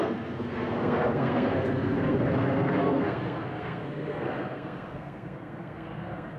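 Jet noise of a Eurofighter Typhoon's twin EJ200 turbofans as it flies past, loudest from about one and a half to three seconds in, then fading away.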